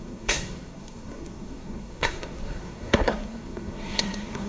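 A few light clicks and taps of hands working at a truck tire's valve stem, over a faint steady low hum.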